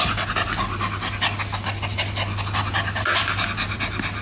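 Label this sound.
dog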